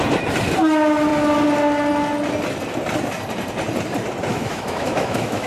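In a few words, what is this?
train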